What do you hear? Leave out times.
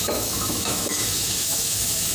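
Spiced masala frying and sizzling in a stainless steel kadai, stirred with a perforated steel spoon that scrapes and clicks against the pan.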